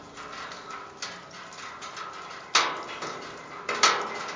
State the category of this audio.
Soundscapes > Urban